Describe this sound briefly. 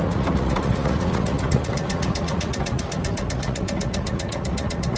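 Engine running steadily with a rapid, even ticking.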